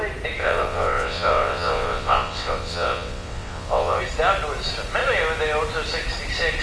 Jacksons Ln, Scarborough, UK - gold cup 2022 ... classic s'bikes practice ...
the steve henshaw gold cup ... classic superbikes practice ... dpa 4060s on t'bar on tripod to zoom f6 ...